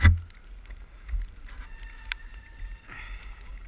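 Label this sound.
mountain bike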